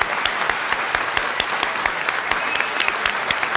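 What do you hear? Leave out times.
An audience applauding steadily.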